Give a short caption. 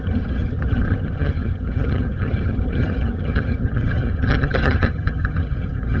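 Steady wind rumble buffeting the microphone, mixed with road noise from a fixed-gear bicycle being ridden. A few short, sharp knocks or clatters come through at scattered moments.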